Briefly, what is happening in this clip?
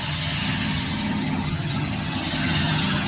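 A motor vehicle running close by.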